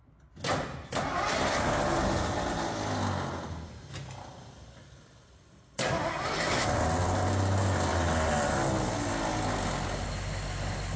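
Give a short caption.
1957 Ford Thunderbird Special 312 V8 being started.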